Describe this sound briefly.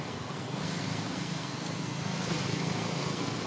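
A low engine hum, steady in pitch, that grows slowly louder.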